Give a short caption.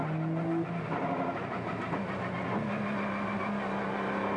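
Honda NSX GT3's twin-turbo V6 at racing speed, heard from inside the cockpit. The pitch climbs through each gear and steps down at every gearshift.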